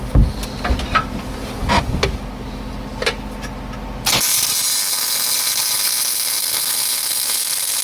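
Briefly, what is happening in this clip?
Arc welding on the broken steel seat bracket of a John Deere 7410 tractor: a loud, steady hiss of the welding arc in two runs.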